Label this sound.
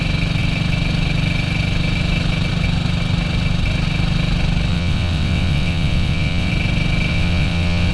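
motorcycle engine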